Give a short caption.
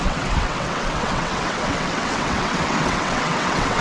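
Teepee Creek, a small mountain stream, running steadily over rocks, a constant rushing sound that grows gradually louder.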